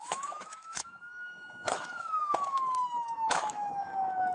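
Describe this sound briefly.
Police car siren in a slow wail, rising quickly.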